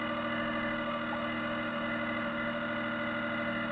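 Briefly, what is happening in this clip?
Drive motor of a radio-controlled model trawler, heard from on board, running with a steady whine.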